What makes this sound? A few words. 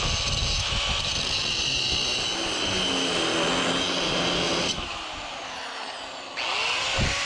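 power tool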